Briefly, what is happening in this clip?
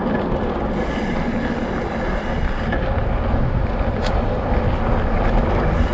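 Mountain bike rolling over a rough, cracked country lane: steady tyre rumble and rattle, carried strongly through the handlebar-mounted camera, with some wind on the microphone.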